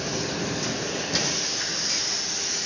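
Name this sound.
workshop noise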